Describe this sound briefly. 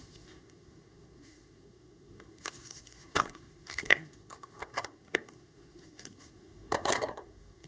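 Scattered sharp clicks, taps and short rustles of hands handling small plastic cosmetic tubes and pulling off their caps, over a faint steady hum.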